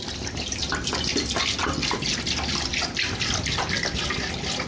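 Milk pouring in a steady stream into a stainless steel pot, splashing as the pot fills.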